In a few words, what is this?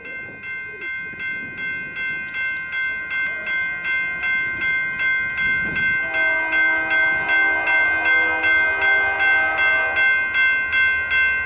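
train horn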